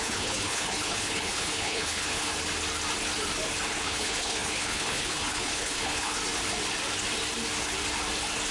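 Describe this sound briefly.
Aquarium water running: a steady, even rush of water, typical of a filter return or air bubbling, with a low steady hum underneath.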